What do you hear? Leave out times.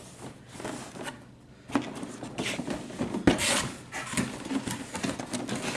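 Cardboard box and clear plastic clamshell packaging being handled: scattered knocks and scrapes as the box is opened.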